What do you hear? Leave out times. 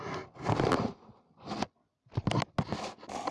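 Handling noise on a phone's microphone: loud scraping and rubbing in bursts, with sharp clicks, as the phone is moved and gripped.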